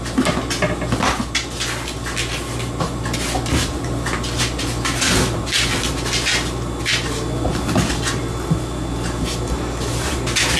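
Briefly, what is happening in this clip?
Plastic food container with a snap-on lid being pawed, bumped and scraped by cats: irregular clacks, knocks and scratches.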